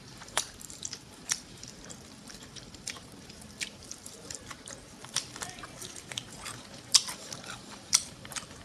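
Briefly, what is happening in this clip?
Biting into and chewing a crispy-coated fried chicken drumstick, with scattered sharp crunches and mouth clicks over a low steady hum.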